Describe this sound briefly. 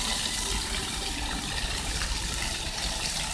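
Floor-fountain water jets spraying up and splashing back onto wet paving stones: a steady rush and patter of water.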